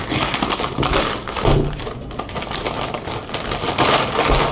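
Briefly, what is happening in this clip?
Clear plastic wrapping crinkling and rustling as a rolled diamond painting canvas in its plastic sleeve is handled and worked loose.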